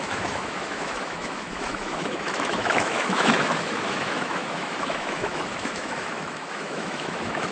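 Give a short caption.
Small sea waves washing and lapping in the shallows, with wind on the microphone.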